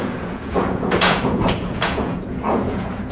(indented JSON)
{
  "title": "Funicular Cerro Cordillera - Funicular",
  "date": "2015-11-13 14:00:00",
  "description": "Insite a funicular in Valparaiso, on the \"Cerro Cordillera\"\nRecorded by a MS Setup Schoeps CCM41+CCM8\nIn a Cinela Leonard Windscreen\nSound Devices 302 Mixer and Zoom H1 Recorder\nSound Reference: 151113ZOOM0014",
  "latitude": "-33.04",
  "longitude": "-71.63",
  "altitude": "32",
  "timezone": "America/Santiago"
}